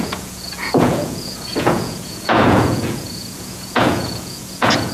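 Crickets chirping steadily, with a series of six sharp thuds or knocks at irregular intervals of about a second, each dying away quickly; the loudest comes about two and a half seconds in.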